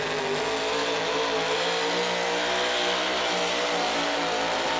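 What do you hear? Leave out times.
A 1967 Chevrolet modified 4x4 pulling truck's supercharged engine runs at full throttle while it drags the weight sled.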